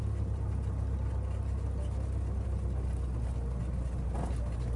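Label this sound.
aircraft engine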